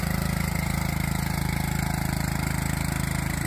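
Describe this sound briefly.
Lawn tractor's small engine running steadily with an even, rapid firing pulse.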